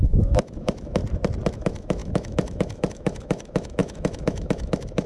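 AK-47 rifle in 7.62×39 firing a long rapid string of shots, about four a second, starting with a single louder shot about half a second in. A low rumble comes before the first shot.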